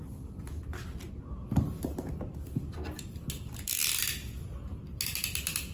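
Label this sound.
utility knife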